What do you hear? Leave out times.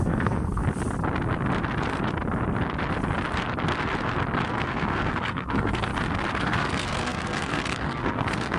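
Heavy wind buffeting the microphone over the steady running of a motorboat's engine and water rushing past the hull, as the boat crosses choppy sea.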